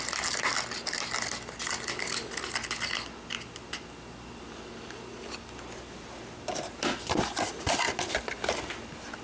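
Small plastic candy-kit packet and tray crinkling as they are handled, then a small plastic spoon stirring ketchup mix in the plastic tray. A run of sharp plastic clicks and taps comes about six and a half to eight and a half seconds in.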